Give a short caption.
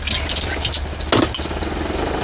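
Hand tools and small metal engine parts clicking and clinking on a work bench as a model helicopter glow engine is taken apart, in scattered sharp clicks.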